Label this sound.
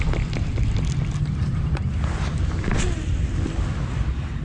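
outdoor ambience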